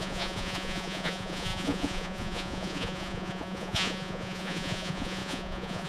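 Thin plastic bag crinkling and rustling as it is pulled off a CDJ player, with one sharper crackle about four seconds in.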